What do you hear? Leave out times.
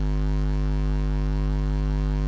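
Steady electrical mains hum: a low, unchanging buzz with a stack of higher overtones above it.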